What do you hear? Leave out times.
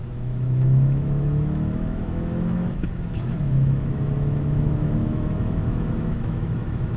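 SEAT Leon Cupra 300's 2.0-litre turbocharged four-cylinder engine heard from inside the cabin, accelerating over a steady low road rumble.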